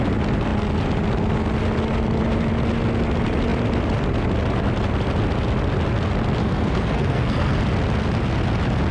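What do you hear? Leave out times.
Onboard sound of a Crossle 32F Formula Ford: its Ford Kent four-cylinder engine running amid heavy wind rush on the microphone as the car slows from about 110 mph to a crawl.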